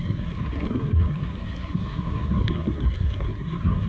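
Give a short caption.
Muffled underwater noise picked up by a submerged camera: a low, uneven rumble of moving water with frequent soft knocks and bumps.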